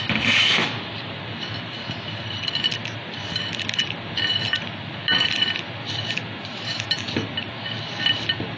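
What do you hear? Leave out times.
Metal spoon clinking and scraping against a small ceramic ramekin while walnuts and chocolate chips are stirred into thick banana batter, in scattered light taps.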